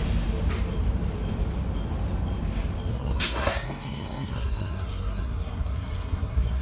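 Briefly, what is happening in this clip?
Diesel railcar's engine rumbling low as the train crawls or stands, with a thin high whine.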